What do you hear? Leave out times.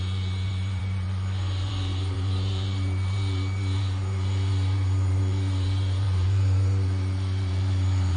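Bosch electric random orbital sander with a buffing pad running steadily on a cured epoxy-resin table top: a constant motor drone with a shifting hiss from the pad on the resin.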